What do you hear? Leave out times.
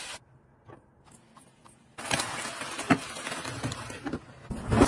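Vegetables sizzling in hot oil in an electric frying pan.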